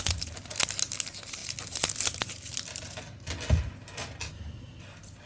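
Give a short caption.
Foil trading-card pack wrapper being torn open and crinkled, with the cards inside being handled.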